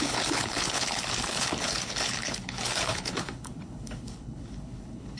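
Crinkling and rustling of packaging being handled, with many small clicks, for about three and a half seconds, then dying down to faint room noise.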